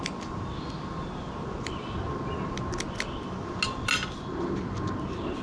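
Small scissors snipping thick craft foam: a few short, sharp snips spread over several seconds, the loudest about four seconds in, as a piece is trimmed and a little V notched into it.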